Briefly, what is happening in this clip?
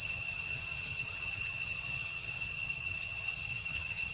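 Steady, unbroken high-pitched insect chorus drone, holding one pitch throughout, with a low rumble underneath.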